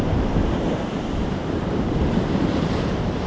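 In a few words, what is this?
ocean waves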